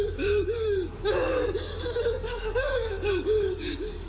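A young woman gasping in quick, short voiced breaths, about three a second, over a steady low hum.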